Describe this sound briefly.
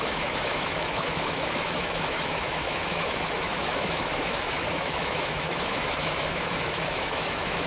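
Creek water rushing steadily over rocks and shallow riffles.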